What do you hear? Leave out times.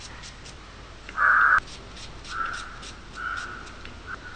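Crows cawing.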